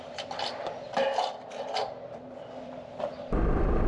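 Scattered light clinks and knocks, then about three and a half seconds in an abrupt switch to a motorcycle underway: steady engine and wind noise.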